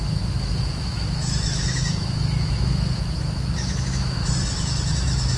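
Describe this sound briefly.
Forest ambience.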